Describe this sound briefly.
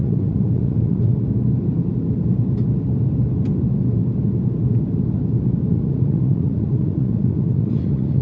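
Airbus A330-200 airliner in flight: its engines and the airflow make a steady low rumble that does not change, with a few faint ticks above it.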